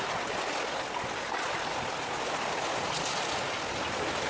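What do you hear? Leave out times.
Sea waves washing steadily, swelling and ebbing, with some wind.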